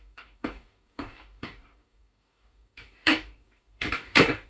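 A little poodle attacking a dead bumblebee, making a series of short, sharp noises at an irregular pace, about eight in all, the loudest in the last two seconds.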